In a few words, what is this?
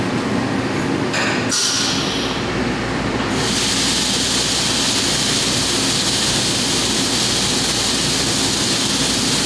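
CNC mill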